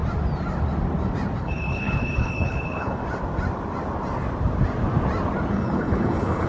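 American crows cawing while mobbing a bald eagle, over a steady outdoor rush. About one and a half seconds in, a single high whistle holds steady for just over a second.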